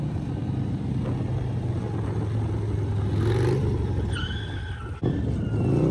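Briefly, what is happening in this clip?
Harley-Davidson V-twin motorcycle engine held at high revs while the rear tyre skids on asphalt in donuts.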